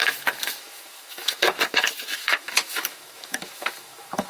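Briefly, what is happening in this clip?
Long-reach stapler clacking as it is pressed down on a folded paper zine.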